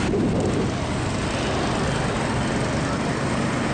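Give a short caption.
Large diesel tour buses passing close one after another on a downhill bend, engines running with tyre and road noise.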